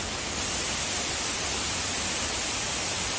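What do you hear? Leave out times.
Waterfall of many thin streams pouring down a rock face onto boulders: a steady, dense rush of falling water.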